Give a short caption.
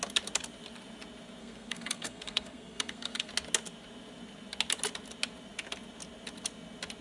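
Typing on a PC keyboard: short bursts of keystrokes as DOS commands are entered.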